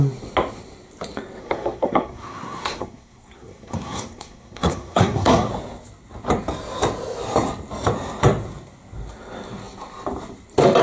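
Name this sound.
hammer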